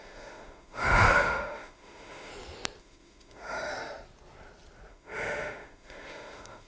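A woman breathing hard from exertion while exercising: three loud breaths about two seconds apart, the first and loudest about a second in. A short sharp click comes just before the three-second mark.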